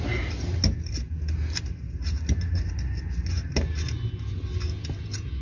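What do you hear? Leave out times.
Scattered light clicks and metallic taps from handling a car's 12 V cigarette-lighter socket and its metal parts, over a steady low rumble.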